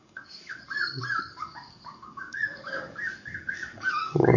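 Cavalier King Charles spaniel puppy whining and yelping over and over in short high cries, about three a second, at being shut out. A louder, lower cry breaks in near the end.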